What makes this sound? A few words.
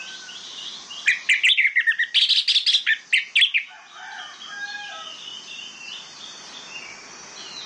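thrush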